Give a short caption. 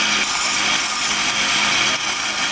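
Wood lathe running with a turning chisel cutting into a spinning wooden spindle: a steady scraping hiss of wood being shaved away, with small irregular ticks from the tool against the work.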